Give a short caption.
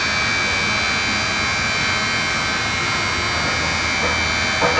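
Hydraulic power unit of a direct-push soil sampling rig running steadily while the rig pushes the sampler rods into the ground.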